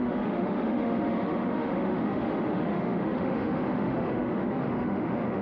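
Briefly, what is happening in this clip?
Jet fighter engines running at full power on takeoff, a loud, steady roar.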